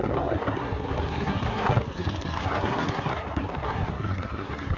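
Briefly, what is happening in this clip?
Wind buffeting the camera microphone: a steady rushing noise with irregular low rumbling gusts.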